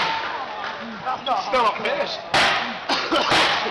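Folding chair slamming into a wrestler: three loud hits, one at the start and two about a second apart near the end. Crowd shouting in between.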